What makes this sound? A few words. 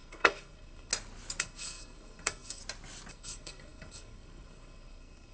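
pots and utensils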